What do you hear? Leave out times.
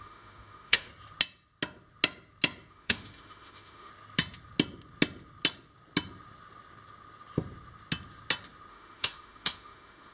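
Machete chopping the branch stubs off a stick of hard wood: a long series of sharp cracking blows, coming in quick runs with short pauses between.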